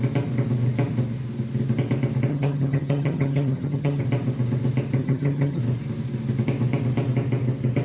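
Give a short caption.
Drag-built 'sleep engine' underbone motorcycle's 200 cc engine running fast at idle.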